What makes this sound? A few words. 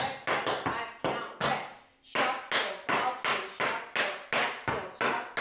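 tap shoes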